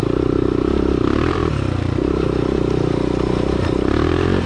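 Honda TRX400EX ATV's single-cylinder four-stroke engine running under load on a rocky trail. The note shifts as the throttle is worked and rises near the end, with loose stones clattering under the tyres.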